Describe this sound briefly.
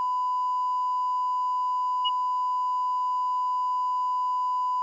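A steady 1 kHz sine test tone at one unchanging pitch and level.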